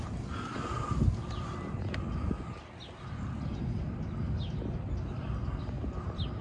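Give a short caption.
Outdoor ambience: an uneven low rumble of wind or handling on the microphone.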